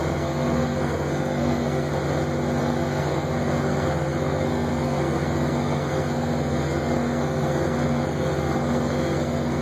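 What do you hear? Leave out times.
Propane engine of a Nilfisk Advance Captor 4800 sweeper-scrubber running steadily, burning off the propane left in the fuel line after the tank's service valve has been shut, not yet starving.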